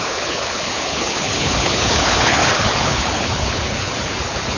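Sea surf breaking and washing in the shallows as a steady rushing noise, with a low wind rumble on the microphone that swells in the middle.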